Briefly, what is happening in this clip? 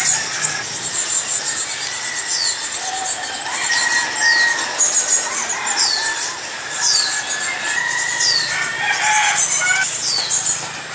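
Farmyard and bird ambience: chickens clucking and a rooster crowing.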